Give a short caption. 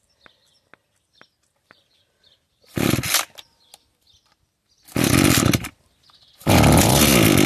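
Honda HRU216 lawn mower engine shut off.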